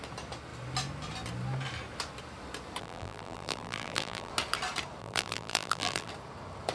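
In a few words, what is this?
cooking utensils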